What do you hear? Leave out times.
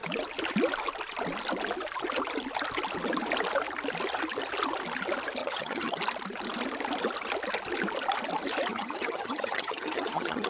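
Gentle lake waves lapping: a steady, even wash of many small splashes with hardly any deep sound.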